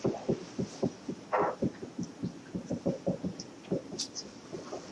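Dry-erase marker writing on a whiteboard: a quick, faint run of irregular taps and short strokes, with a few brief high squeaks.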